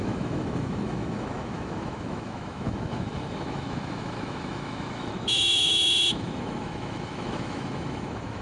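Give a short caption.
Riding noise from a motorcycle on a highway.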